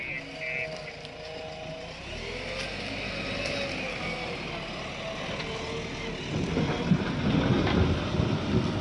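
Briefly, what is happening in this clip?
JCB backhoe loader's diesel engine running as the machine drives and works.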